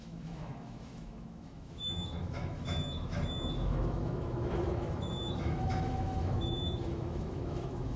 Elevator Noise - Attempt 2
Elevator ding and doors opening
closing, college, commercial-elevator, ding, door, doors, dorm-building, elevator, lift, machinery, opening